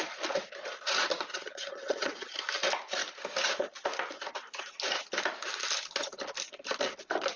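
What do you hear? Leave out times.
Cellophane shrink-wrap being torn and crumpled off a trading-card box.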